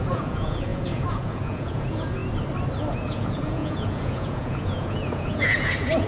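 Birds chirping, short repeated calls over a steady outdoor background hum. About five and a half seconds in, louder calls or voices break in.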